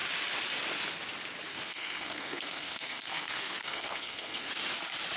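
Leaves and stems rustling and snapping as a mountain gorilla handles the vegetation it sits in, with a few sharp cracks around the middle; a bird calls in the forest as well.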